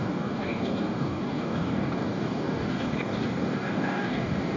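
Steady rushing background noise with a few faint, short bird chirps scattered through it, and a thin, drawn-out call a little past three and a half seconds in.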